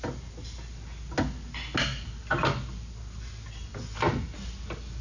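A handful of sharp knocks and clinks as parts and hand tools are handled at a UTV engine's crank sensor and stator housing, the loudest about one and a half seconds in, over a steady low hum.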